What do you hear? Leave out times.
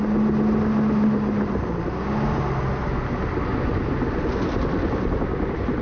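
Cat D5K bulldozer's diesel engine running steadily under load while pushing dirt and rock.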